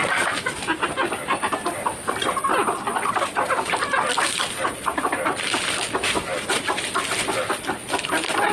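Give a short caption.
A flock of domestic hens clucking as they feed on scattered grain, with many short clicks of pecking.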